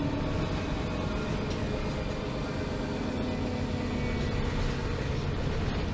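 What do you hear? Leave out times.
Mercedes-Benz O530 Citaro city bus's diesel engine heard from inside the moving bus, its note rising and falling as it pulls away and changes speed.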